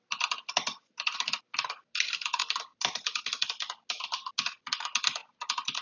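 Typing on a computer keyboard: quick runs of keystrokes with brief pauses between them.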